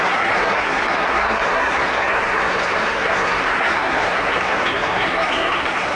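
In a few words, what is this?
crowd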